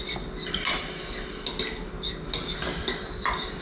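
Metal fork clinking and scraping against a small bowl while blending cornstarch into water: a run of irregular sharp clicks, the loudest about half a second in.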